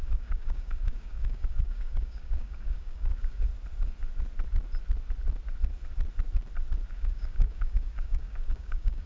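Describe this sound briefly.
Steady rhythmic thudding of a runner's footfalls carried through a body-worn camera, with wind buffeting the microphone.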